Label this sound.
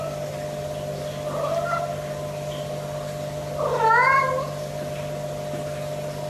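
cat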